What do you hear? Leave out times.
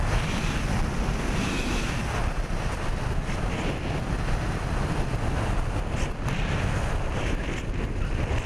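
Loud rushing wind noise from the airflow over an onboard camera on a model airplane in flight.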